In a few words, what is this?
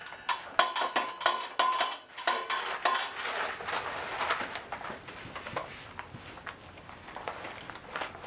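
hydraulic press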